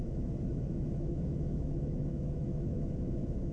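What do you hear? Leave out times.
Boeing 737-700's CFM56-7B jet engines running at taxi power, heard inside the cabin as a steady rumble with a low hum.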